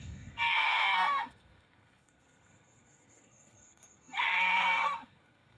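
A goat bleating twice, each call about a second long, with a wavering quaver.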